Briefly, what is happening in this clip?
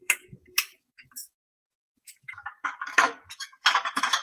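Hand winch of a homemade mini forklift being cranked.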